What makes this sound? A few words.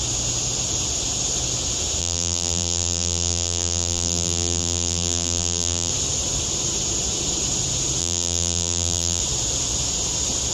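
insects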